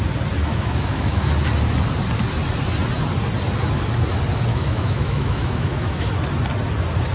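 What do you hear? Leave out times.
Steady, shrill chorus of forest insects.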